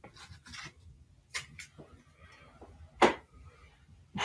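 Soft, scattered clicks and rubs of trading cards and foil card packs being handled on a table, with one sharper tap a little past three seconds in and a short rustle near the end.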